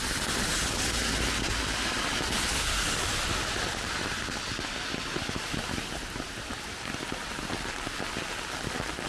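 Steady rain falling, with a dense patter of small drop ticks over a continuous hiss.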